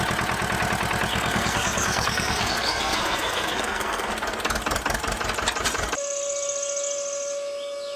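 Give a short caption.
A tractor engine sound runs with a fast low chug while birds chirp.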